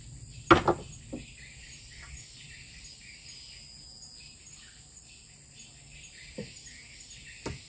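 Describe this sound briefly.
Hand tool striking over and over, as in chopping or hammering: a few scattered knocks.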